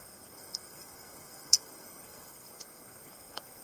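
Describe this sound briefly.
Clicks of a semi-automatic (spring-assisted) one-hand folding knife worked by hand as its blade is closed and snapped open.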